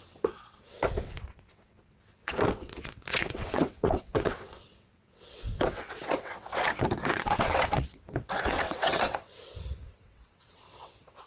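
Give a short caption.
Cardboard hearing-aid box and its paper inserts being handled.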